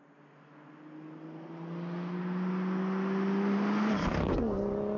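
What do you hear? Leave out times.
BMW M2 driving by at speed. Its engine and exhaust note swells and rises in pitch as the car approaches.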